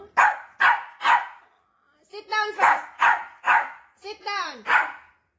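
Small poodle barking repeatedly in short, sharp barks: a run of about four, a brief pause, then about seven more, a few of them dropping in pitch. The owner takes the barking as the dog being angry with her.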